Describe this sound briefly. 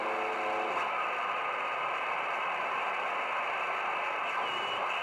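Soviet R-250 military communications receiver tuned across the shortwave bands: a steady hiss of static with faint signals and thin whistles that slide up and down in pitch as the tuning knob is turned. The reception is weak because a plain length of wire serves as the antenna.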